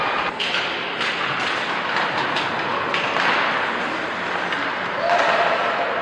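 Ice hockey game in a rink: scattered sharp clacks of sticks and puck over a steady hum of crowd noise, with spectators' voices rising about five seconds in and swelling louder near the end.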